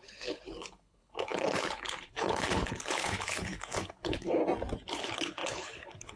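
Cardboard LEGO set box being torn open, its flaps pulled apart: a dense run of crackling, tearing rasps starting about a second in, after a brief moment of near silence.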